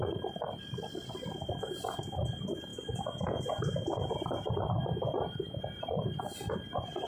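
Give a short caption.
Fast, irregular rattling and clicking inside a moving car, of the kind a loosely mounted camera or cabin trim makes as it shakes with the road. A faint steady high whine runs under it.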